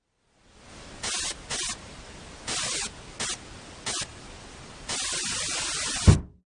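Television static hiss that fades in and surges louder in several short bursts, then a single low thump as a fist bangs the top of an old TV set, and the static cuts off.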